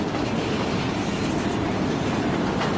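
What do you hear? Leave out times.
Empty centerbeam flatcars of a freight train rolling past: a steady rumble of wheels on rail with frequent clicks as the wheels cross rail joints.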